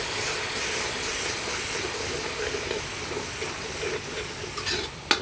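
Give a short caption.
Yogurt sizzling as it hits hot oil and spices in a karahi, stirred with a metal spatula.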